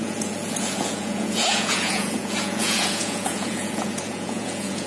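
Steady low hum of indoor room tone. About 1.5 s in comes one brief rushing, hissing sound, with a fainter one near 3 s.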